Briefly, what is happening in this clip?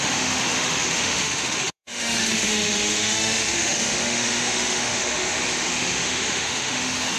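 Slow, congested street traffic.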